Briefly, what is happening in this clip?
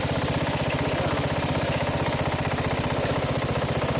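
Craftsman riding lawn mower's engine running steadily and loudly while the mower is driven off road over rough ground.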